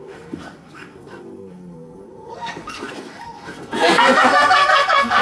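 Puppies play-fighting, one yapping loudly in a rapid run of short barks that starts about three and a half seconds in, after a quieter stretch.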